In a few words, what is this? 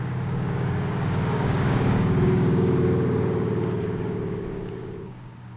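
van engine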